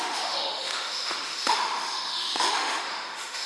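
Tennis ball struck by a racket and bouncing on the clay court: a few sharp pops spaced a second or so apart, each ringing on in the echo of a large indoor tennis hall.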